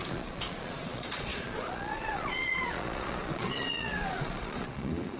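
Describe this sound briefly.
Young kittens crying from inside a plastic pet carrier.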